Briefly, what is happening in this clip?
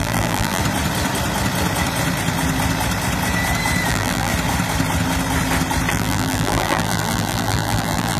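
Diesel engines of a mini excavator and a three-wheeled công nông truck running steadily as the excavator works its grab bucket.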